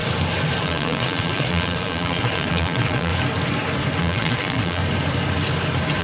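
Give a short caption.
Chicken, bell pepper and potato stew simmering in a pan, a steady bubbling hiss, with a spatula stirring through it and a steady low hum underneath.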